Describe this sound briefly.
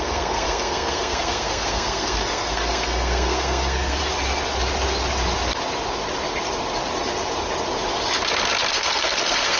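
Live-steam model Willamette steam donkey running fast, with a rapid mechanical beat and steam hiss.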